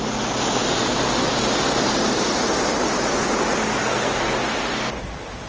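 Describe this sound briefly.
Sea waves breaking on a shore.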